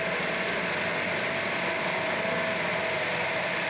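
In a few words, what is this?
planetary mixer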